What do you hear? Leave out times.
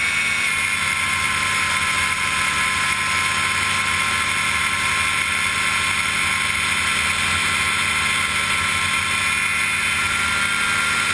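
Gyrobee ultralight gyroplane's engine and propeller running steadily in flight.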